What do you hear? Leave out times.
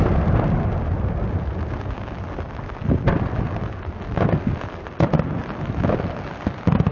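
Daytime aerial fireworks.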